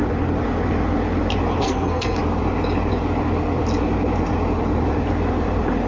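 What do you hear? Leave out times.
Steady low background hum, with a few faint clicks as fingers pick through steamed tilapia bones.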